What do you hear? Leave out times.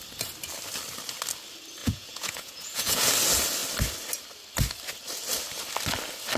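Machete chopping at the base of a bamboo shoot in forest soil.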